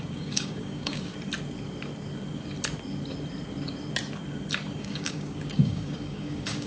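Eating chicken soup: irregular sharp clicks of a spoon against the bowl, with chewing, over a steady low hum.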